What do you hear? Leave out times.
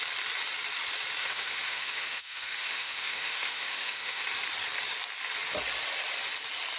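Slices of pork sizzling steadily on a round Korean BBQ tabletop grill plate, with a few light clicks as metal tongs turn the meat against the plate.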